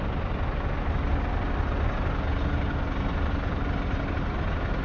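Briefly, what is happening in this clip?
Scania S650 tractor unit's V8 diesel engine running steadily at low speed, a continuous low rumble heard from the side of the cab.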